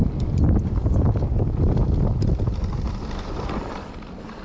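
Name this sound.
mountain bike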